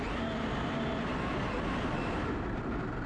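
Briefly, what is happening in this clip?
Arrma Felony 6S electric RC car's brushless motor whining, rising and falling in pitch as it accelerates and drifts, with its tyres hissing on the paving stones and wind rumbling on the microphone. The sound changes abruptly several times.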